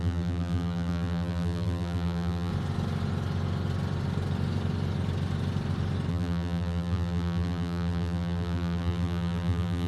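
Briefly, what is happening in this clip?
Engine of a motorized outrigger boat (bangka) running steadily under way: a constant, even drone.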